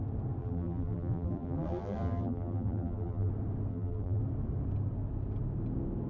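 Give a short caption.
Car engine running under way in traffic, heard from inside the cabin.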